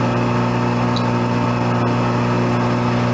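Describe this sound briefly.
Steady low machine hum, even and unchanging throughout, with a few faint light metal ticks.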